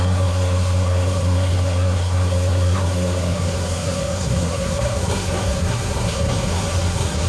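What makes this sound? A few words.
tractor engine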